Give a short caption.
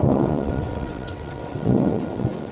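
Thunder rumbling over steady rain.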